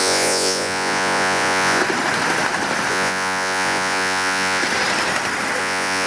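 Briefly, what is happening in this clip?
Large-scale model train running on its layout: a steady, even mechanical running noise of the locomotive and wheels on the track, with a few brief dips in loudness.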